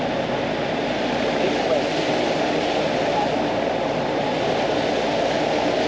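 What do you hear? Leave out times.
Homemade swamp buggy running steadily as it drives along a trail flooded with shallow water, a continuous loud engine and road noise without breaks.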